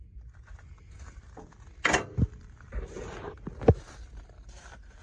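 Rear engine-compartment door of a Bobcat skid steer being swung shut: knocking, scraping and rattling, ending in a sharp metal bang about three and a half seconds in. The engine is not running.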